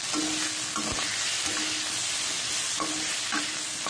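Potatoes and star fruit sizzling in oil in a steel wok, with a steady frying hiss. A metal spatula stirs them, scraping and clinking sharply against the pan about half a dozen times.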